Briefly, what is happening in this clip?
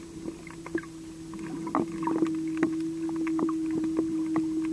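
Muffled underwater sound picked up by a camera under the surface.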